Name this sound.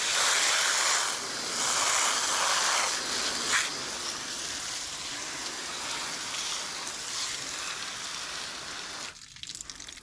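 water spray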